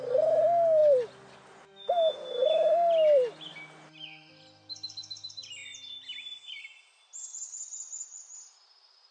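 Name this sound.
pigeon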